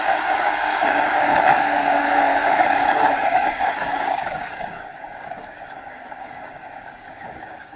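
Battery-powered electric chainsaw cutting through a tree trunk on the felling cut, a steady high motor whine under load. It runs loudest for the first four seconds or so, then continues noticeably quieter from about five seconds in.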